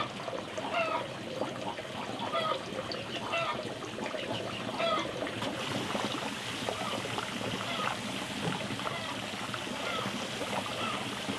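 Water trickling and splashing from a watering can onto garden plants; the water sound drops off abruptly near the end. A short animal call repeats over it about every second and a half.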